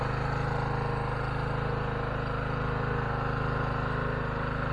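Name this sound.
petrol engine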